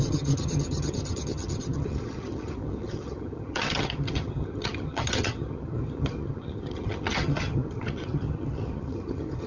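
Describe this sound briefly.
Colour pencil scratching on paper in irregular back-and-forth shading strokes.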